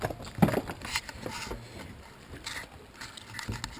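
Scattered knocks and taps inside a small fishing boat, irregular and a second or so apart.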